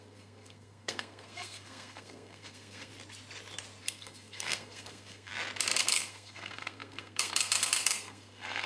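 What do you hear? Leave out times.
Screwdriver tightening the terminal screw of a BS 951 earth clamp onto a bonding conductor.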